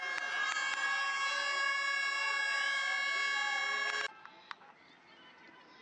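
A horn sounding one steady, unwavering note for about four and a half seconds, then cutting off suddenly, with a crowd's voices faint beneath it.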